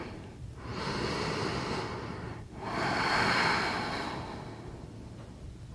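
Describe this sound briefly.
A woman breathing deeply and audibly while holding a yoga pose: three faint, slow breaths, each a soft rush of air that swells and fades, with short pauses between them.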